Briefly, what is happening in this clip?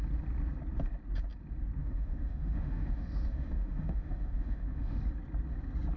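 Wind buffeting the bike-mounted camera's microphone while riding, a loud, steady low rumble with road noise.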